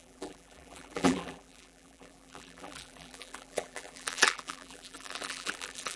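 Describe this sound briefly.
Clear plastic packaging bags crinkling as they are handled, with a few knocks of parts and a box on a desk.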